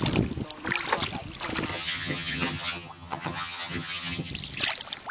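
Water splashing and sloshing around a small boat moving through shallow, choppy water, in irregular splashes, with wind buffeting the microphone.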